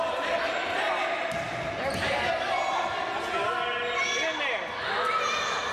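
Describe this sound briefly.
Basketball game sounds in a gym: a ball dribbling and bouncing on the hardwood floor, several sneaker squeaks, and players' and spectators' voices in the background.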